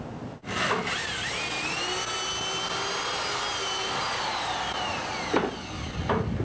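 Electric drill motor whining up to speed, running at a steady high pitch for about three seconds, then winding down and stopping.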